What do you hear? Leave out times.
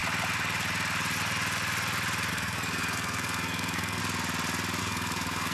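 Small walk-behind garden tiller's engine running steadily as it works the soil.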